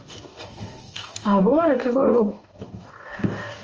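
A woman's voice, a short spoken phrase or vocal sound about one and a half seconds in. Around it are soft eating sounds: fingers mixing rice on a metal plate, with a few light clicks.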